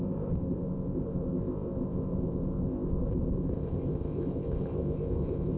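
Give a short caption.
Steady wind rumble on the microphone of a camera moving at speed down a road, mixed with steady road noise from the vehicle it rides on.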